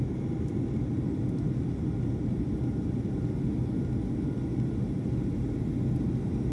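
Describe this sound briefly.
Steady cabin noise inside a jet airliner descending on approach to land: a low rumble of engines and rushing air with a faint high whine.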